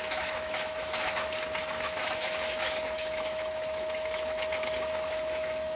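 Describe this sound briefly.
A vacuum runs with a steady whine, pulling air through a homemade wooden zigzag aspirator to draw the shell fines out of cracked, roasted chestnuts. The nuts clatter and rattle down through the baffles into a steel tray.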